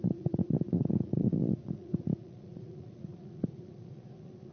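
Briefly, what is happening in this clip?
Cabin hum of the Shanghai Transrapid maglev train in motion: a steady mid-pitched drone that slowly rises in pitch, as the train gathers speed.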